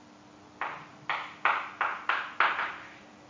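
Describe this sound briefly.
Chalk writing on a blackboard.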